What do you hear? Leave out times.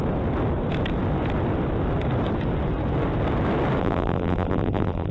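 Heavy wind buffeting the microphone of a camera mounted on a moving bicycle, with frequent rattling clicks as the bike rolls over a rough, patched tarmac path.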